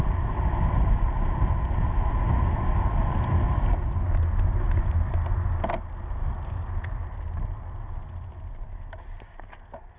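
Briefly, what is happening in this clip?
Wind rushing over a handlebar-mounted camera's microphone on a moving road bike, with tyre noise from the road; a steady low rumble.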